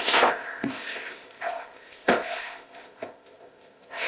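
A sheet of adhesive craft vinyl on its backing being picked up and handled, rustling and crackling in three short bursts.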